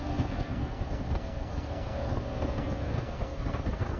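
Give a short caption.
Twin large outboard engines running hard on a center-console boat at planing speed, with water rushing along the hull and wind buffeting the microphone.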